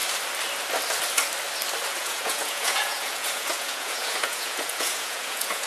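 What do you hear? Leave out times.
Steady rain falling into a puddle strewn with fallen maple leaves: an even hiss dotted with many sharp individual drop hits.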